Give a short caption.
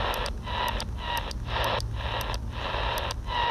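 RadioShack TRC-241 handheld CB radio's speaker putting out AM receiver static on empty channels as the channel is stepped up one at a time.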